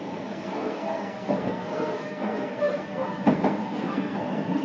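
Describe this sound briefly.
JR Kyushu 305 series electric train, heard from inside its motor car, running along the track: a steady rumble of wheels on rail with several sharp knocks from rail joints.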